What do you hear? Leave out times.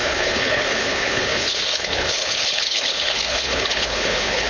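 CAT 312C excavator's diesel engine running under load while its bucket tears into a wooden building, with continuous crackling and splintering of wood and debris.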